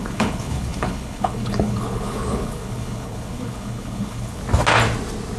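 Small clicks and taps from handling a plastic RJ45 Ethernet coupler and tools during a teardown, with a louder brief scrape about four and a half seconds in, over a low steady hum.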